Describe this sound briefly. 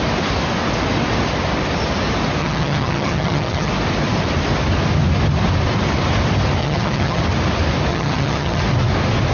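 Steady rain falling on corrugated roof sheets, an even hiss.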